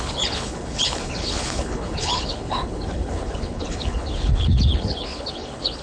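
Small birds chirping repeatedly in short calls over a low outdoor rumble, with a louder low thud about four seconds in.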